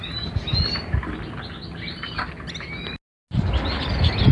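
Small songbirds chirping: a scatter of short, high chirps and quick little up-and-down notes, with a brief dropout about three seconds in.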